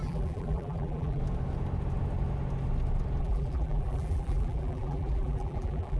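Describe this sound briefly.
Steady drone of engine and road noise inside a moving vehicle, with a constant low hum.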